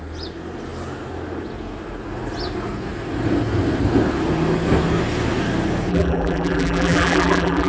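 Street ambience of road traffic: a steady engine hum and rumble that grows somewhat louder in the second half, with a couple of faint high chirps early on.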